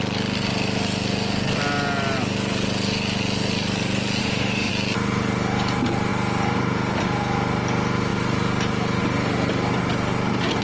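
Electric sheep shears running with a steady machine drone while a sheep is shorn. A sheep bleats once about one and a half seconds in.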